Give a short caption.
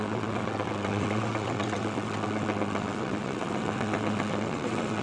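Heavy diesel earthmoving plant running at steady revs, a low engine drone.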